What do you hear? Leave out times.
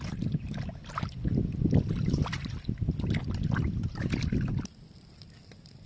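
Water sloshing and splashing in a steel bowl as hands rub and rinse plucked quail carcasses, with irregular wet splashes and small knocks against the bowl.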